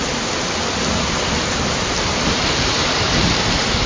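Heavy rain falling steadily on grass and a waterlogged dirt road, an even hiss.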